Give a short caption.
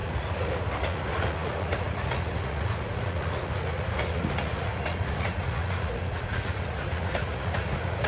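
Loaded covered hopper cars of a potash train rolling past at a steady speed: a continuous rumble of steel wheels on rail, with irregular clicks as the wheels pass over rail joints.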